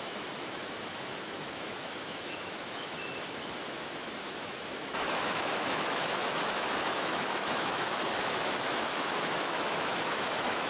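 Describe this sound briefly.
Steady rushing noise of falling or running water.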